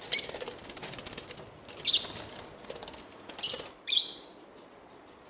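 Lovebirds giving about five short, shrill squawks while one is caught by hand inside a wire cage, with wing flapping and the rattle of the cage wire in between.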